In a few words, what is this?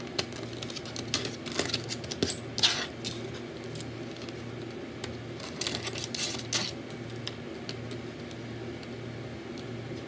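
craft sticks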